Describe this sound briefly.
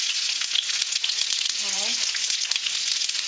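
Onion chunks sizzling and crackling steadily in hot oil in a steel wok, as pieces are added by hand.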